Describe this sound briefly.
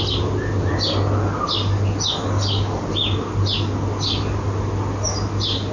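Garden birds chirping, faint: many short high chirps in quick succession throughout.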